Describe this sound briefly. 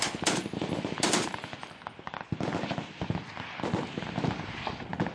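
Machine guns firing on a range: dense, near-continuous automatic fire with sharp loud cracks standing out.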